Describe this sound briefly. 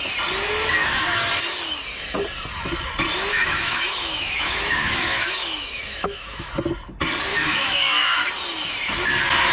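Handheld electric circular saw cutting old wooden boards, its whine dropping and recovering as the blade loads and frees with each cut.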